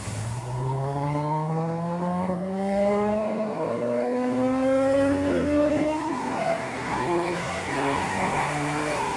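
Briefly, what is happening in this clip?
Corvette C6 Grand Sport's 6.2-litre V8, breathing through long-tube Kooks headers, an X-pipe and a B&B exhaust, pulling under load on a hub dyno.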